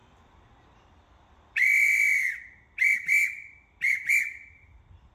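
Hand whistle blown as a crane signal: one long blast about one and a half seconds in, then four short blasts in two pairs. This is the whistle signal telling the crane operator to telescope the boom back in.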